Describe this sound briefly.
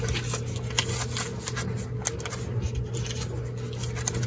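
Crumpled flexible plastic packaging circles crackling and rustling faintly in irregular small clicks as hands stack and press them together, over a low steady hum.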